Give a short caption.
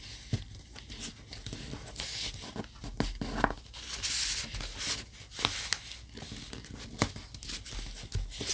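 Origami paper crinkling and rustling under the fingers as it is folded and the creases pressed flat: many short scrapes and small clicks.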